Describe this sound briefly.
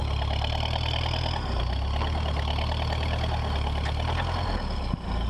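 Toyota Land Cruiser J40's 3.0 turbo-diesel engine running at low revs as the truck drives off-road: a steady low engine drone, with a thin high whistle that wavers up and down in pitch.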